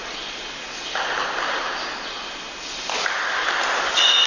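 Table tennis rally: the ball clicking off the bats and the table in quick strikes, over a hiss of hall noise that swells and fades.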